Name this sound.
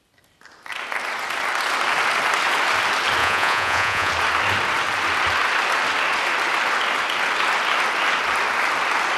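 applause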